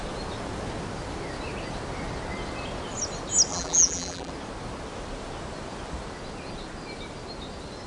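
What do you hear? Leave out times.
Outdoor ambience.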